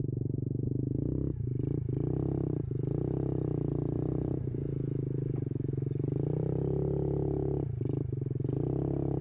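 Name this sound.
dirt bike engine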